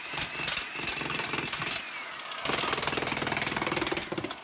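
Electric Makita demolition hammer running, its chisel bit pounding rapidly into the mortar joints of a brick hearth to crack them loose, with a steady high whine over the hammering. The pounding eases briefly about two seconds in, then picks up again.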